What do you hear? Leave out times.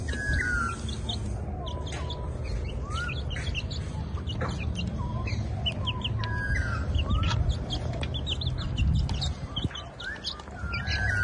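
Birds chirping.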